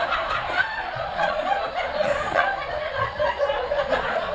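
Audience laughing at a punchline, many people chuckling and laughing together.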